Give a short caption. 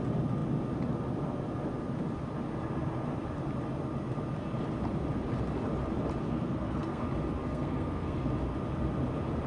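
Limited Express Sonic tilting electric train heard from inside the passenger cabin, running at speed with a steady rumble and hum.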